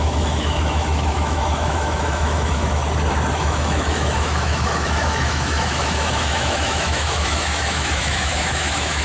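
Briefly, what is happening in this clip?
Belt filter press running while dewatering mud: a steady low hum from its drive, with the hiss of water running off the rollers.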